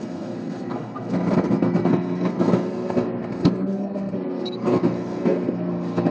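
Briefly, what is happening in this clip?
Inside the cabin of a 4x4 SUV driving over sand dunes.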